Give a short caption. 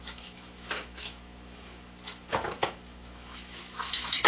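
A few light metallic clinks and knocks as a small rotisserie motor is pulled from its thin sheet-metal housing.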